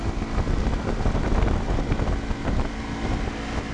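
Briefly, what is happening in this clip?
Motorboat engine running steadily at towing speed, with heavy wind buffeting on the microphone and the rush of the wake.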